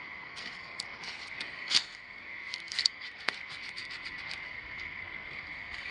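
Steady trilling of night insects, with scattered light clicks and snaps, the sharpest about one and a half seconds in.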